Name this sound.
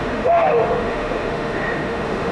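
starting pistol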